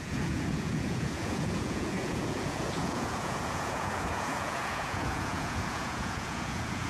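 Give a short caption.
Heavy storm surf breaking and washing up the beach, a steady roar of surging water.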